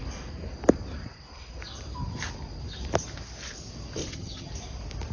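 Rural outdoor ambience: birds chirping in short calls over a steady high insect drone. Two sharp clicks stand out, about two seconds apart.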